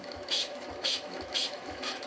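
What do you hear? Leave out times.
Lister D single-cylinder stationary engine being hand-cranked with a few knocks.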